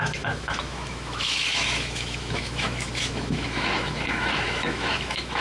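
Wet chewing and lip-smacking of a hash brown topped with cheese sauce and ketchup: a run of small irregular wet clicks, with a short breathy hiss about a second in.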